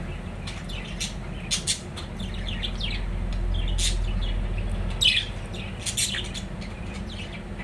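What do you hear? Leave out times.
Budgerigars chirping in short, sharp, scattered calls over a steady low hum.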